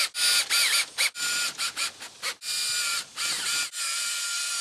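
Cordless drill/driver driving screws into a storm door's aluminium hinge track. The motor whines in a quick series of short trigger pulls, its pitch rising as each one spins up, then settles into two longer steady runs in the second half.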